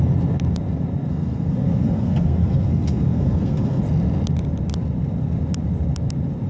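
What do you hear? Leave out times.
Airbus A321 jet engines at takeoff thrust heard from inside the cabin: a loud, steady low roar through liftoff and the initial climb.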